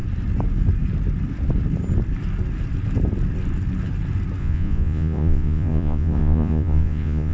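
Wind rushing across a bike-mounted microphone together with tyre noise from a Specialized Stumpjumper Comp Carbon 29er hardtail riding uphill on tarmac. A few faint ticks sound here and there.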